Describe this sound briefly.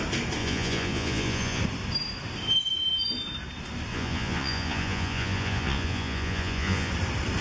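Freight train of covered goods wagons rolling past, a steady rumble of wheels on rails with short high wheel squeals several times.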